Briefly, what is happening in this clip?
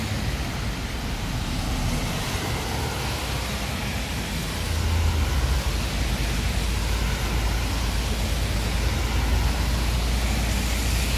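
Heavy rain falling steadily on a road, with cars and a city bus driving past through the water, their tyres hissing on the wet surface.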